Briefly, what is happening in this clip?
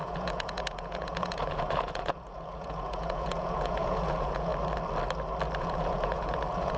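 Steady wind and road noise on a camera carried by a road bicycle at speed.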